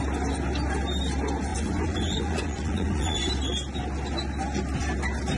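Bulldozer's diesel engine running steadily.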